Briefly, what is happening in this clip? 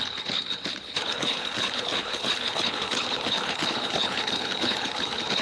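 Ghost Robotics Vision 60 quadruped robot's electric leg motors whining at a steady high pitch with fast, dense clicking as it walks. The sound fades as the robot moves away.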